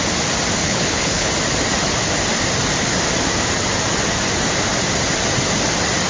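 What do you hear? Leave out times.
Muddy floodwater rushing down a collapsed road embankment in a steady torrent, a constant loud rushing noise of water.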